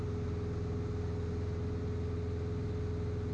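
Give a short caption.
Light aircraft's engine and propeller droning steadily in cruise, heard inside the cabin: an even low hum with a steady higher tone over it.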